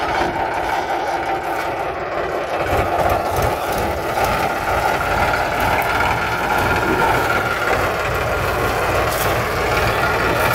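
Powertrac 439 tractor's diesel engine running steadily while pulling a tillage implement through a sugarcane field. It grows a little louder about three and a half seconds in.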